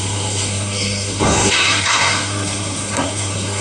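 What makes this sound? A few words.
spot welder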